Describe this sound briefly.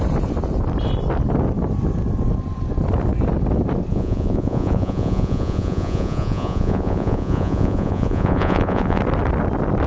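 Wind buffeting the microphone over the steady running and road noise of a moving motorbike.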